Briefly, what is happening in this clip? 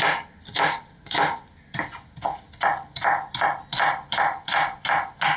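Chef's knife chopping green bell pepper on a bamboo cutting board: a first run of seven shorter knocks.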